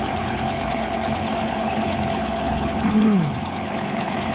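FMC 30 pillar milling machine running steadily, its motor and spindle giving an even mechanical hum with a few constant tones, while it mills the welded joint face of a motorcycle crankcase. About three seconds in, a short tone rises and falls over it, the loudest moment.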